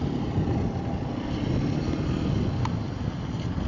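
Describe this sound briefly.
Steady low rumbling outdoor noise.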